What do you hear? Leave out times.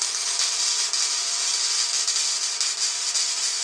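MIG welding arc crackling and sizzling steadily as a bead is laid on square steel tube, from a PowerMig 210 wire-feed welder.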